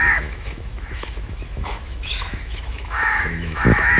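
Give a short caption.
Crows cawing.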